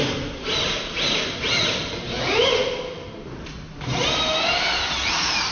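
Electric drill run in short trigger bursts, its motor whine rising and falling in pitch with each squeeze. After a short lull it makes one longer run of about two seconds near the end.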